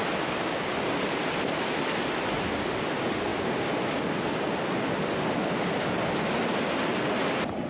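Ocean surf: small waves breaking and washing up a sandy beach among rocks, a steady rush that breaks off suddenly near the end.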